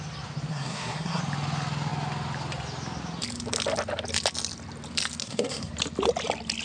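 Water splashing and dripping as a man scoops water from a small tub into his cupped hand and washes his face, irregular splashes starting about three and a half seconds in. Before that there is a steady low hum.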